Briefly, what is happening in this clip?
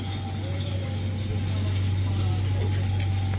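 Steady low hum of supermarket refrigerated meat display cases, their cooling units running.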